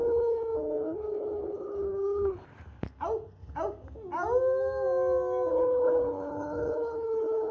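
Rottweiler howling: a long howl that slowly falls in pitch and dies away, a few short yips and breaths, then a second long, slowly falling howl, each carrying two pitches at once.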